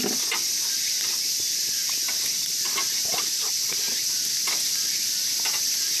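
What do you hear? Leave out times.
Insects chirring steadily.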